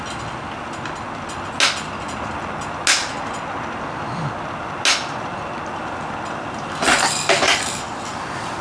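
Hard plastic toys being banged and knocked about by a baby: three sharp single knocks a second or two apart, then a short clatter of several knocks near the end.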